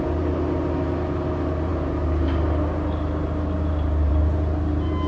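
1993 Colchester Magnum 1250 engine lathe running with its spindle turning at a set speed: a steady hum from the 30 hp main drive motor and headstock gearing. A faint click comes about two and a half seconds in.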